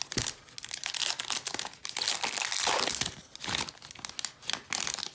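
A trading-card pack's wrapper crinkling and tearing as it is ripped open, in irregular crackles that are loudest about two and a half seconds in.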